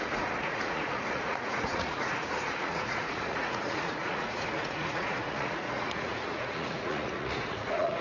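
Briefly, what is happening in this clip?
Audience applauding: a long, steady round of clapping at an even level.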